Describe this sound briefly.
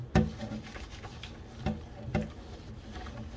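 A stainless steel frying pan being scrubbed with a netted dishcloth in soapy water to lift burnt-on residue: wet rubbing and swishing broken by irregular clunks.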